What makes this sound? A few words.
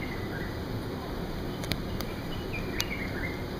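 bird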